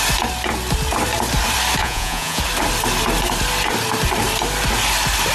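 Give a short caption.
Grated tomatoes and onion sizzling and frying in a saucepan while a wooden spoon stirs them, with many quick scrapes and taps of the spoon against the pan.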